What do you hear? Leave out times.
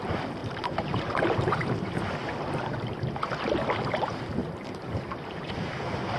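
Kayak moving through choppy water: irregular splashes and water lapping against the hull, over steady wind noise on the microphone.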